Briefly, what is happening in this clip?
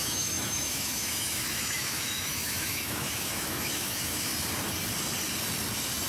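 Freight train of tank cars rolling steadily past, a continuous rumble of wheels on rail with faint high squealing tones above it.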